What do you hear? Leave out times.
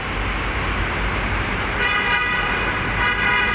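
Road traffic passing.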